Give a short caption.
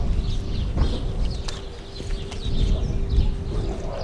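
Small birds chirping over and over.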